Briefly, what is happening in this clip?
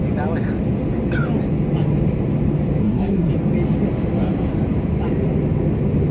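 Steady low rumble of an airliner heard from inside the cabin as it taxis after landing, with faint talking among passengers.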